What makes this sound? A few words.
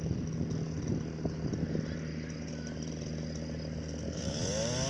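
chainsaw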